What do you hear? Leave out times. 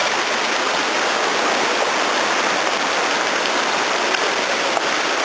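Shallow rocky river rushing over stones and small cascades: a steady rush of water.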